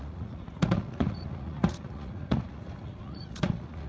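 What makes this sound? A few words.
fireworks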